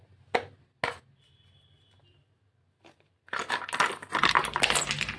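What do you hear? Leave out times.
Sharp clicks from handling a small metal poster-colour tin.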